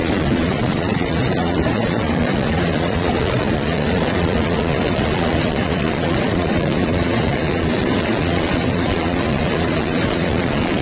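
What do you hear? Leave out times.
Torrent of muddy floodwater rushing down a street, a loud, steady rush of water.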